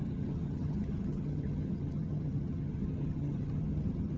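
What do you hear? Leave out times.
Cabin noise of a Boeing 737-800 taxiing, its CFM56-7B engines at low power: a steady low hum and rumble.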